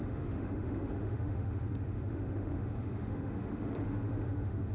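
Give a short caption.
Steady cabin drone of a Diamond DA42's twin jet-fuel piston engines and propellers at about 45 % load on final approach: a deep, even hum.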